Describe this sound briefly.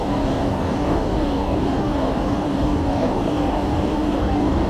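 Motorcycle riding at highway speed.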